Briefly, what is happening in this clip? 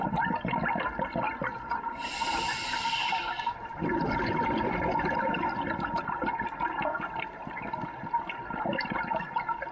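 Scuba diver breathing through a regulator underwater.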